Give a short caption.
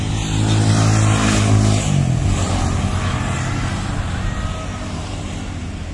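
Road traffic.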